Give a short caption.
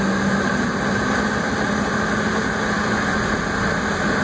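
Jet airliner's engines running at taxi power, heard from inside the cabin.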